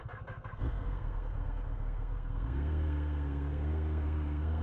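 Kawasaki Ninja ZX-10R inline-four engine running loud. It pulses unevenly at first, jumps in loudness about a second in, then settles into a steady, higher drone that holds.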